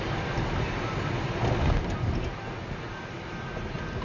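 Car driving along a road, heard from inside the cabin: a steady low rumble of engine and tyre noise, with a brief louder thump a little before two seconds in.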